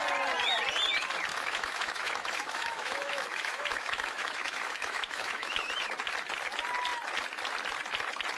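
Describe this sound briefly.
Audience applauding and cheering to welcome a band on stage, with a few short shouts among the clapping.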